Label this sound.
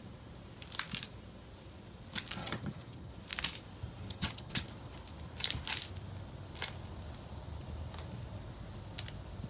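puppy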